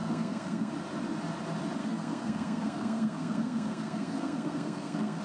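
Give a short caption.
Inline duct fan running steadily, sucking air out of the vortex box through its single suction hole.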